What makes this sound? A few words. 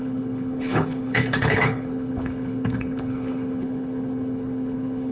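hand tools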